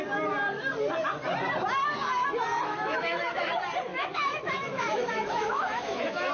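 Several people talking and shouting excitedly over one another. From about five seconds in, a steady high hiss of aerosol snow spray being sprayed joins the voices.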